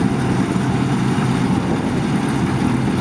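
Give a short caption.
Deutz-Fahr Topliner 4065 HTS combine harvester running steadily under load while harvesting barley, its engine and threshing machinery making an even, continuous hum.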